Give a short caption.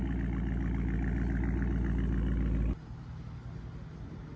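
Dodge Charger Scat Pack's 6.4-litre HEMI V8 idling steadily.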